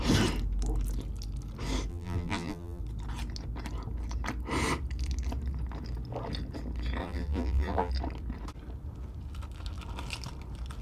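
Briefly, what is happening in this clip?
Close-up crunching and chewing of crispy fried chicken: irregular crackly bites into the breaded crust and chewing.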